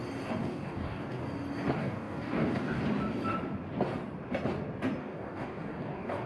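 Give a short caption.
Container flatcars of a freight train rolling past, their wheels clacking over rail joints in an uneven run of sharp clicks over a steady rumble.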